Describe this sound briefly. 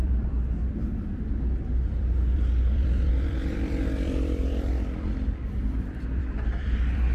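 City traffic ambience: a steady, heavy low rumble of passing vehicles.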